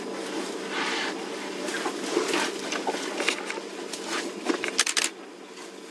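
Elephants breaking and stripping branches in dense bush: irregular cracks and rustles over a steady low hum, fading near the end.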